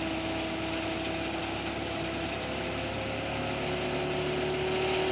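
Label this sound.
rice thresher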